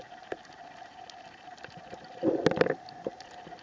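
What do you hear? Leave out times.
Underwater ambience.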